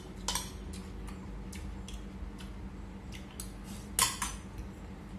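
Chopsticks and a metal spoon clicking against a ceramic rice bowl as a meal is eaten: scattered light taps, with a sharper clack a little after four seconds in.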